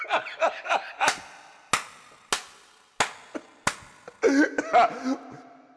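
A man laughing through five sharp smacks about two-thirds of a second apart. Breathy laughter comes first, and it breaks into an open, voiced laugh near the end.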